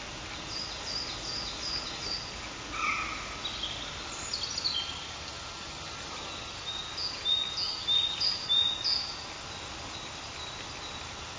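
Wild songbirds calling in short runs of high chirps, with the loudest run of about five notes in the second half. They sing over a steady low background noise.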